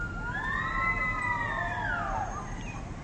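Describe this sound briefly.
A siren wailing in the street: one slow rise in pitch, a hold.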